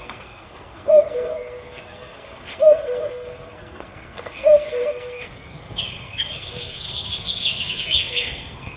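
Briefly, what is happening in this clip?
Woodland birds calling and singing.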